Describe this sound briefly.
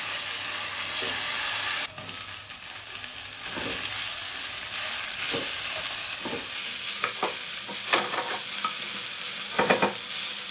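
Chopped red chili sizzling in hot oil in a nonstick frying pan, stirred with a spatula.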